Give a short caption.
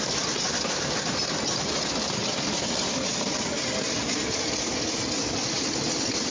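Steam locomotive heard from its footplate: a loud, steady rush of steam and running noise.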